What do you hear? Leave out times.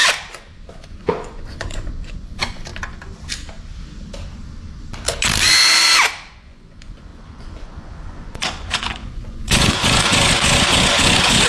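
Several short runs of a cordless power tool spinning out the timing-belt tensioner and guide bolts, with clinks of hand tools and metal parts between them.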